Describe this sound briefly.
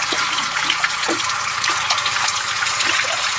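Water from a small forest spring pouring off a rock ledge and splashing steadily into the stream below.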